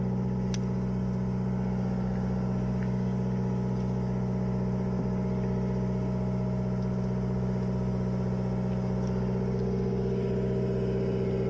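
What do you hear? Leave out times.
A boat's engine running steadily, a constant low drone.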